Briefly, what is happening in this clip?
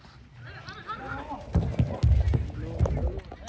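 Players shouting to each other during a small-sided soccer game.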